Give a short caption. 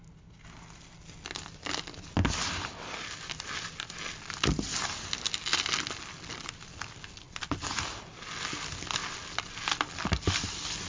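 Hands squeezing and crumbling powdery chalk and cornstarch with broken chalk chunks and bits of dried leaves: irregular crunching and soft powdery crumbling, broken by occasional dull knocks.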